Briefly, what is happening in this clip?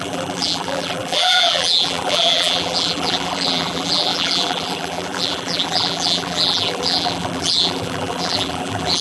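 House sparrows chirping: a steady run of short, high chirps.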